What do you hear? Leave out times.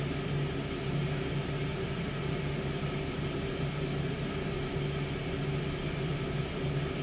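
Tower air fryer oven running with a steady fan hum.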